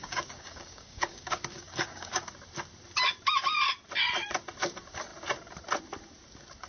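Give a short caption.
Lavender Old English Game bantam chickens in a straw nest: soft clucking.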